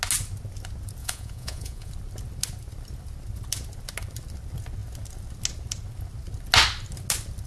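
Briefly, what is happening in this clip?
Logs burning in a fireplace, crackling with scattered sharp pops.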